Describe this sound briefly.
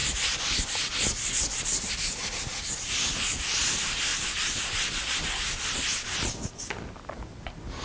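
Felt chalkboard eraser rubbed back and forth across a blackboard in quick repeated strokes, a rhythmic scrubbing hiss.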